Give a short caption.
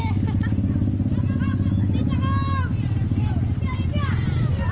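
A vehicle's engine and road noise running steadily under people's voices calling out at intervals.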